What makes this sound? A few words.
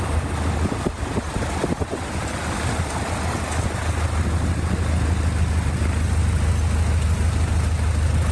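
light aircraft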